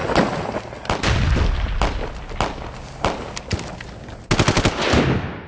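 Gunfire: scattered single shots, then a rapid automatic burst about four seconds in that fades away near the end.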